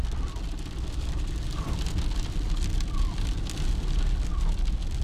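Inside a car driving on a wet dirt track: a steady low engine and tyre rumble, raindrops tapping on the windscreen and roof, and the windscreen wipers sweeping with a short swish about every second.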